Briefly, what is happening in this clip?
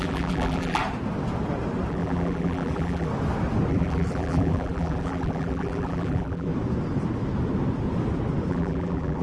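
Stern vehicle ramp of the ferry Mega Express Two being raised off the quay.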